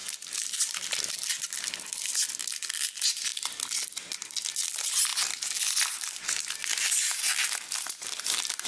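Foil-lined trading card booster pack wrapper crinkling and being torn open by hand, a dense run of crackles.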